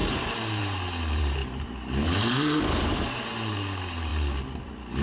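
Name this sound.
car exhaust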